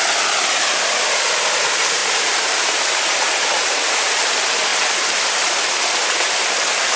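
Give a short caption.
Two small waterfalls pouring into a pool, making a steady, even rush of falling water.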